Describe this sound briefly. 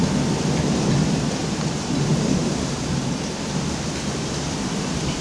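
Thunderstorm: heavy rain falling steadily.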